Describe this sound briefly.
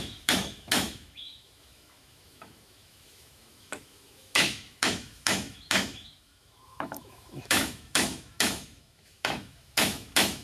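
Hatchet striking wooden boards on a roof frame.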